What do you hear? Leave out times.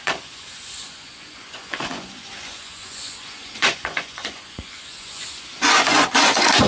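Wood being handled and worked: scattered light knocks and scraping rubs.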